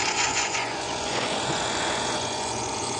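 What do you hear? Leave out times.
Small motorized suction pump running steadily with a hum, drawing honey out of opened trigona (stingless bee) honey pots through a thin tube, with irregular hissing slurps as honey and air are sucked in.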